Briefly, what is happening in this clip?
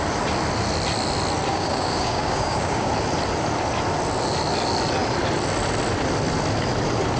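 Jet engines of an Airbus A320-211 (CFM56-5A turbofans) at takeoff thrust as the airliner accelerates away down the runway and climbs out, a steady distant rumble that slowly fades.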